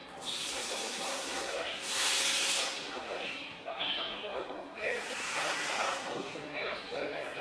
Istanbul - Berlin: train entering Pardovice station
On the way to Prague the train rattles less and less on the rails. Here, arriving at Pardovice station. Coming all the way from Turkey, the auditory impression is distinctly: less romantic sounds on more western tracks.